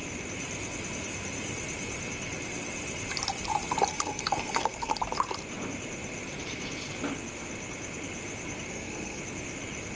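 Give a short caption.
Steady hiss of room noise.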